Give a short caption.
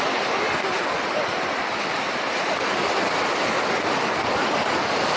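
Small surf washing onto a sandy beach.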